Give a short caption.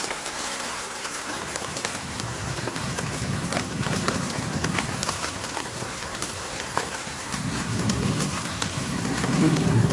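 Steady rain with a dense patter of drops.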